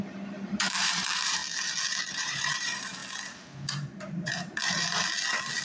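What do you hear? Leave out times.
Flux-core arc of a Hobart Handler 120 wire-feed welder running on DCEN, crackling steadily as a bead is laid.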